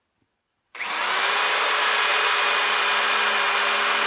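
Handheld electric drill starting suddenly about a second in and running loud and steady at full speed, drilling a hole in the tractor canopy for a ground screw.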